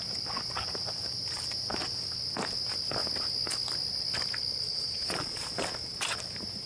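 Footsteps on a rocky dirt trail, an uneven walking rhythm of scuffs and stone clicks, over a steady high-pitched chorus of night insects.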